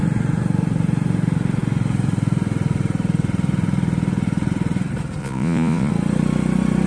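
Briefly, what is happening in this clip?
Motorcycle engine running steadily while riding over a rough, rocky dirt track.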